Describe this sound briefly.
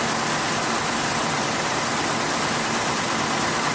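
Weaving looms running in a weaving mill, a loud steady din of machinery in which the individual beats blend together.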